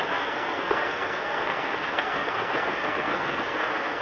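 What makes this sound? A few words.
waterslide water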